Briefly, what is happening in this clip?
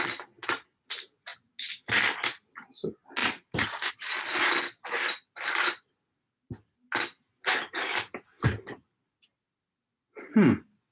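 Loose LEGO plastic pieces clattering and clicking on a tabletop as they are sorted through by hand. It comes as a run of short rattles.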